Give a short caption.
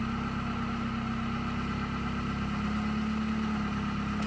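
Mitsubishi Pajero TR4's four-cylinder engine running at low revs as the lifted SUV crawls up through deep erosion ruts.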